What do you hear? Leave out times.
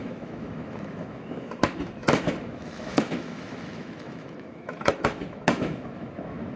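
Aerial firework shells bursting in a display, sharp bangs one after another over a low rumble.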